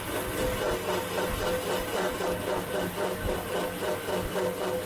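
Compressor opener cutting through the welded seam of a sealed reciprocating compressor's steel shell as the compressor turns. A steady motor hum with a regular pulse about four times a second.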